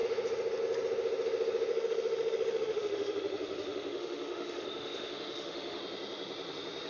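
Radio-controlled model construction machine running: a steady, pulsing, mid-pitched motor hum that drops a little in pitch and level about three seconds in.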